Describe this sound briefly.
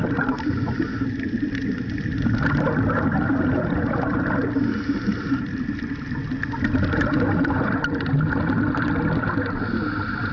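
Steady underwater rumble and gurgling of a scuba scooter with its air supply bubbling, heard from underwater, with scattered small clicks.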